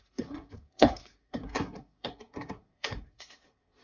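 Irregular clicks, taps and knocks of small hand tools, track nails and model railway track being handled on a wooden baseboard, the sharpest knocks at the start and about a second in.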